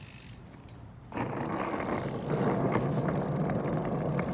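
BMX bike's tyres rolling on pavement, a steady rushing noise that starts suddenly about a second in, with a few light clicks and rattles from the bike.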